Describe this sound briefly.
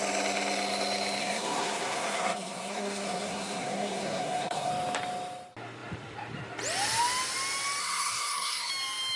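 Bandsaw running with a steady motor hum while its blade cuts a circle out of a wooden board.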